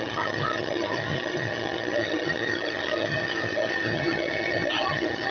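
Panasonic juicer-blender's motor running steadily, grinding a thick green chutney of mint, coriander, garlic and green chillies in its glass jar. A single sharp click about four and a half seconds in.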